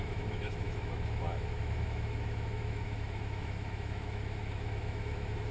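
Subaru's naturally aspirated flat-four engine idling steadily, heard as a low hum inside the cabin while the car sits stationary.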